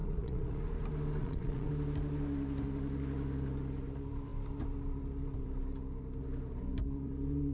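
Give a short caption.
Jeep Wrangler engine running steadily as the Jeep drives along a muddy dirt track.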